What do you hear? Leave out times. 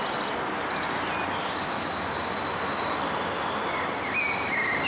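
Steady background noise of a city with small birds chirping in four short bursts.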